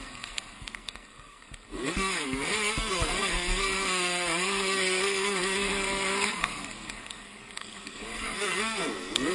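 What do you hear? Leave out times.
Minicross (youth motocross) bike engine heard close up, revving hard and rising in pitch.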